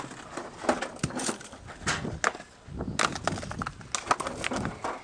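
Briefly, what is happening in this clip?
Rocks being unloaded by hand from a utility vehicle's bed and tossed onto a rock pile: irregular clacks and knocks of stone on stone, with scraping between them.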